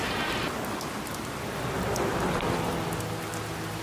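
Steady rain patter with scattered faint drop ticks, and a low hum coming in about halfway through.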